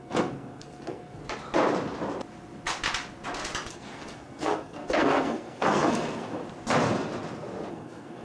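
Scuffing footsteps on a hard floor with rustling clothing, about eight scrapes and clunks, the loudest about five to six seconds in. Recorded on a camcorder's built-in microphone, with a faint steady hum underneath.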